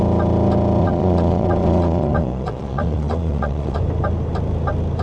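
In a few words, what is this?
turn signal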